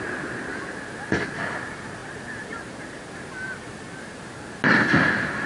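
Aerial firework shells bursting: a fainter bang about one and a half seconds in, then a loud, sharp bang about four and a half seconds in that trails off over about a second.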